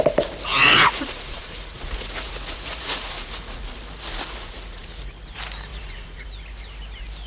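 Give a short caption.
Jungle ambience.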